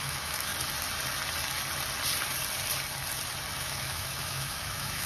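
Rice, pineapple and vegetables sizzling in a frying pan as they are stirred with a spatula, a steady hiss over a steady low hum.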